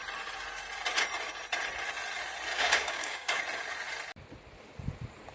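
Charcoal souvla rotisserie turning skewers of chicken: a steady hiss with scattered metallic clinks. About three-quarters of the way through it cuts to a quieter room with a few soft low knocks.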